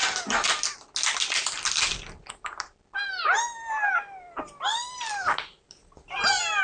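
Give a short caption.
Hungry kittens meowing over and over, short high-pitched meows that rise and fall in pitch, begging to be fed.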